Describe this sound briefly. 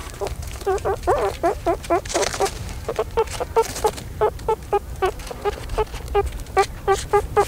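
Meerkats calling.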